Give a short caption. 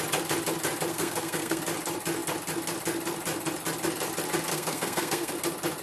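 CNY portable computerized embroidery machine stitching a design: a fast, even needle clatter over a steady motor hum, with the hoop carriage stepping as it sews.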